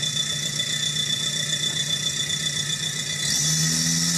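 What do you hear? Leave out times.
A low steady hum.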